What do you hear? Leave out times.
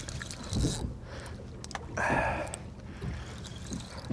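Water slapping against the hull of a small boat at sea, over a steady low rumble.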